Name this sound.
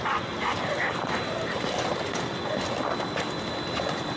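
dog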